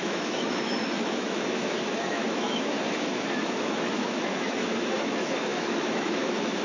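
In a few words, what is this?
train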